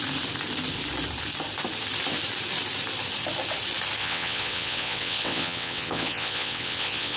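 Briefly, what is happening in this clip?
Spice-marinated chicken pieces frying in hot oil in a nonstick pan.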